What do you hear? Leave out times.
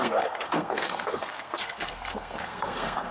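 Indistinct voices talking, with scattered clicks and knocks of a minivan door being opened and handled just after its lock was forced with a lockout tool.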